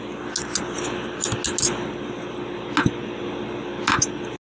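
A series of short sharp clicks on a computer over faint room hiss: a couple early on, a quick cluster around one and a half seconds in, then single clicks at about three and four seconds. Shortly after the last click the sound cuts off to dead silence as the screen recording is stopped.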